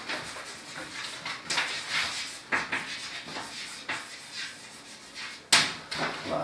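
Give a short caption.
Chalk writing on a blackboard: a quick, irregular run of sharp taps and short scratches as letters and numbers are written, with a voice murmuring now and then.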